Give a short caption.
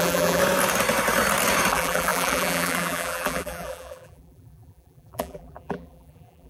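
Electric hand mixer whipping cold whipping cream in a glass bowl.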